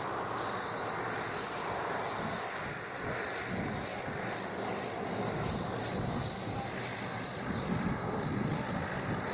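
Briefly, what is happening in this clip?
Dash 8 Q300 turboprop taxiing, its engine and propeller running in a steady drone.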